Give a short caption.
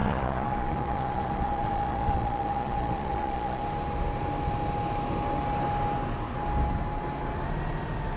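Road traffic going past: the steady rumble of cars, trucks and buses.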